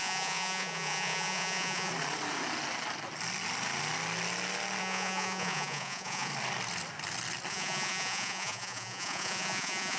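Demolition derby pickup engines revving hard three times, each rev rising in pitch, holding, then dropping back, as the locked-together trucks push against each other.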